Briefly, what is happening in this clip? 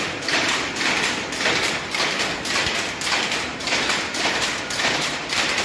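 Jacquard power loom weaving a silk saree, running at a steady rhythm.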